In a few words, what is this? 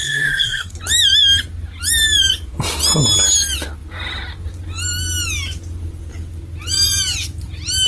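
kitten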